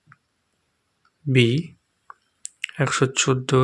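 A man's voice speaking in short bursts: one word about one and a half seconds in, then a few more words near the end. A couple of small sharp clicks fall in between.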